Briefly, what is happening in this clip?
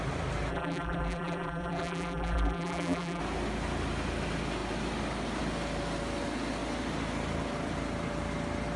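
Mini combine harvester's engine and threshing works running steadily while cutting wheat.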